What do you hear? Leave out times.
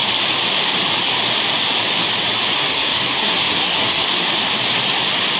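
River water rushing steadily over rocks in a shallow whitewater rapid, a constant roar of falling water.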